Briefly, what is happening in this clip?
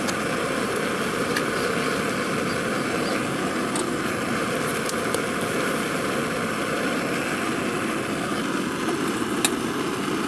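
A canister-top camping gas stove being lit: a few light clicks.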